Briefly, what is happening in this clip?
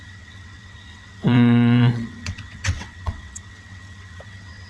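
Several sharp computer mouse clicks while text is being selected on screen.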